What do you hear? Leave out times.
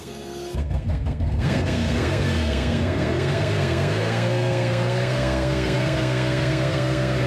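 Chevrolet 409 V8 in a 1933 Willys gasser. It starts at high revs during a tyre-smoking burnout.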